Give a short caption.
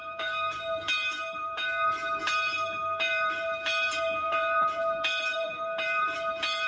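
A single church bell rung by rope, struck again and again in a quick, even rhythm, its ringing tone sustained between strokes.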